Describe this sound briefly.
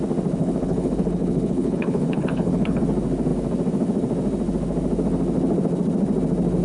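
Helicopter in flight: a steady, rhythmic rotor beat over the engine drone.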